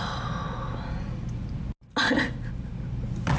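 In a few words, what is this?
sigh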